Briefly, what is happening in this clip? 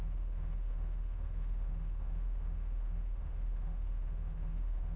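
A boat's inboard engine running underway, a steady low drone heard from inside the cabin.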